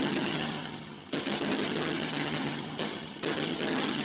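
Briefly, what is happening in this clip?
A continuous barrage of aerial firework bursts, loud and close.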